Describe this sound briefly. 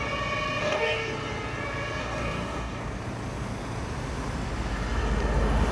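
Truck traffic noise.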